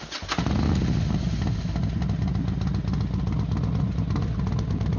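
A few sharp clicks, then a motorcycle engine running loudly with an uneven, rapid beat.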